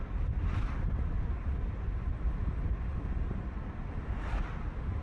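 Road vehicle noise: a steady low rumble with wind buffeting the microphone, and brief rushing swells at the start, about half a second in, and near the end.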